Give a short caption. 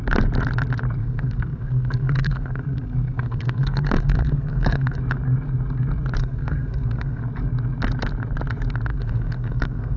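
Bicycle riding over a bumpy dirt forest trail.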